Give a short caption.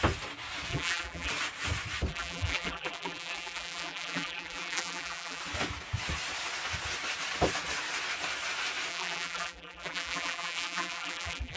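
Sponge scrubbing glazed ceramic wall tiles in a shower, rubbing in an anti-limescale cleaner against ten-year-old limescale. The rubbing is continuous, with many scattered sharp knocks and clicks.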